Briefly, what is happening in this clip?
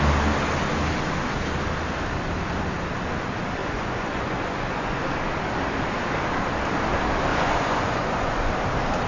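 City street traffic.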